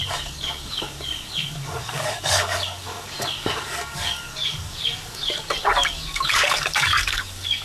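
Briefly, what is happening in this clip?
A frying pan being washed by hand in a plastic basin of water.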